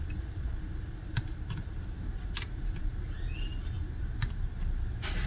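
Near-quiet room with a handful of faint, scattered clicks from hands handling a router circuit board while soldering at its SIM card holder.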